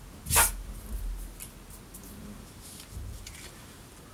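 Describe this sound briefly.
Small scissors snipping off a ribbon end.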